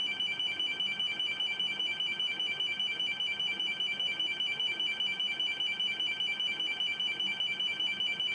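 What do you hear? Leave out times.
Hanwei BX616 portable four-gas detector sounding its gas alarm.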